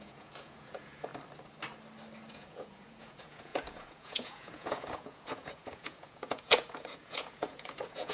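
An action figure's cardboard-and-plastic packaging being cut and pried open by hand: irregular snips, clicks and rustles, sparse at first and busier from about three and a half seconds in.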